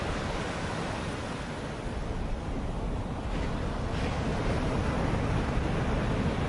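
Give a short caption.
Rough Mediterranean surf breaking against and over a concrete sea wall, heard as a continuous rush of noise that stays fairly even throughout, with wind buffeting the microphone and weighting it toward the low end.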